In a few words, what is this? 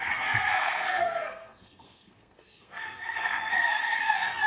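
rooster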